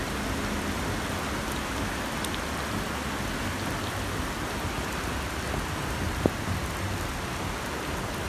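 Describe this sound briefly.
Heavy rain pouring down steadily in a downpour, with a few short sharp taps.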